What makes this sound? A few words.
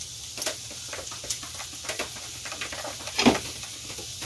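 frying food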